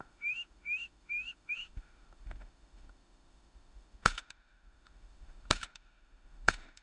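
Three shotgun shots, about a second apart in the second half, fired at passing thrushes. They are preceded by four short rising whistles in quick succession.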